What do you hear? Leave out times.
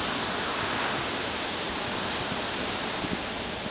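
Ocean surf breaking and washing up a sandy beach.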